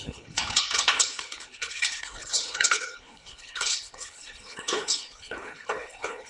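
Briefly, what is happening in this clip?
A utensil stirring a raspberry meringue mixture in a stainless steel bowl over a bain-marie, with irregular scraping and clinking against the metal as the egg white mixture is warmed to about 40 °C.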